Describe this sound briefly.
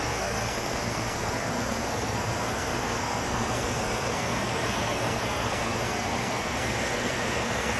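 Stationary red Meitetsu electric train's rooftop air conditioning and auxiliary equipment running, a steady whooshing noise with a low hum underneath.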